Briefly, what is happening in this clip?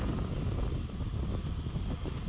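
A motor vehicle running steadily on the move along a rough road.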